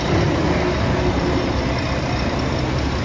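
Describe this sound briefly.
Scania K360IB bus chassis's diesel engine running steadily as the bare chassis is driven down off a trailer.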